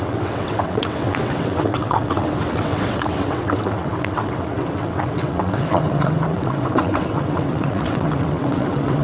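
Several people chewing fried gourami and rice, with short wet mouth clicks and smacks scattered throughout, over a steady low hum.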